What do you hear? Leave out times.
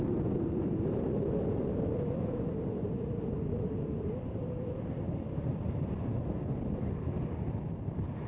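Wind buffeting the microphone over a steady low rumble.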